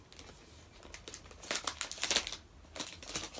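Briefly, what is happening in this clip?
Clear plastic protective film crinkling and rustling as it is handled and peeled off, in irregular bursts.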